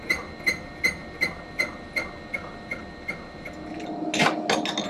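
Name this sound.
torch and milling machine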